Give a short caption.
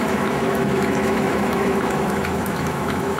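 Norwegian Forest cat lapping from a thin stream of tap water running into a ceramic sink: many quick little wet clicks of the tongue over the steady trickle of the water.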